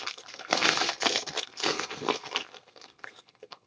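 Plastic zip-top bag of jewelry crinkling as it is handled, in two or three rustling bursts that trail off into a few faint clicks.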